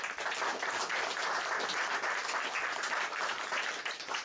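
Audience applauding, a roomful of people clapping their hands together.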